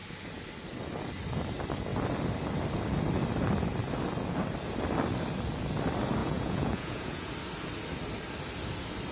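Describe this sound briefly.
Steady turbine whine and rumble of a KC-130J transport aircraft running on the ground.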